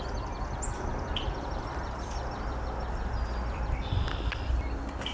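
Outdoor ambience: faint chirping of small songbirds over a steady low rumble, with one sharp click about four and a half seconds in and a brief rush of noise near the end.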